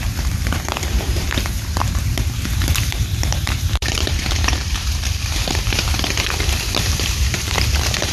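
Scattered raindrops and drips tapping irregularly, a few a second, as a heavy shower tails off, over a faint low rumble.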